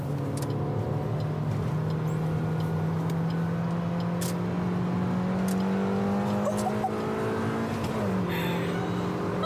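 Suzuki Swift Sport's four-cylinder engine accelerating hard, heard from inside the cabin. The engine note climbs steadily for about eight seconds, then drops with an upshift of the manual gearbox near the end.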